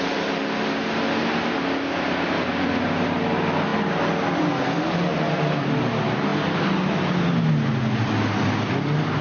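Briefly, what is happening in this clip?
Racing car engines on the circuit revving up and down and passing, several at once, their pitch rising and falling as they go by.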